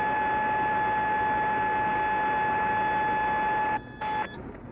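Super Decathlon's stall warning horn sounding a steady high-pitched tone as the airplane slows to the stall for a spin entry, over steady cockpit noise. It cuts out about four seconds in, sounds again briefly, then stops.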